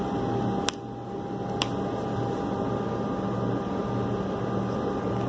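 Steady electrical hum and hiss of room tone, with two sharp clicks about a second and one and a half seconds in.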